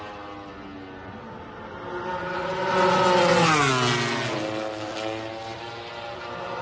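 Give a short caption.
Racing motorcycles passing one at a time along the track, four pass-bys. Each engine note rises in loudness and drops in pitch as the bike goes by.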